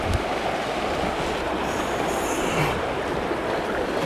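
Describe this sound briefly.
Small meadow stream flowing, a steady even rush of water.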